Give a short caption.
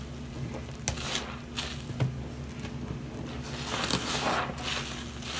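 Soap-soaked scrub sponges squeezed and kneaded by hand in thick foam.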